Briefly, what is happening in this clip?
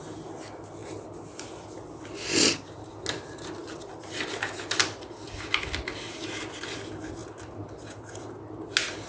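A sheet of paper being folded and creased by hand, with scattered short crinkles and rustles as it is pressed flat and slid over newspaper, over a faint steady hum.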